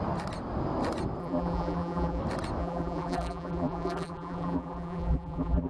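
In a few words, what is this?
jet airliner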